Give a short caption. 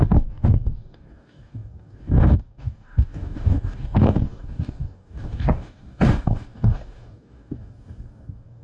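Irregular thuds and clunks, a dozen or more scattered knocks, from tools and metal parts being handled at a workbench while a clamp is being set on a bicycle fender.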